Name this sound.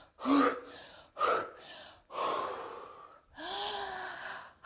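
breathing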